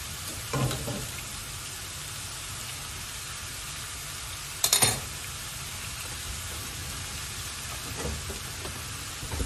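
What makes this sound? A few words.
frying pan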